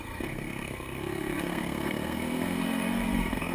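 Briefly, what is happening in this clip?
Dirt bike engine being ridden on a trail, revving up and easing off with the throttle.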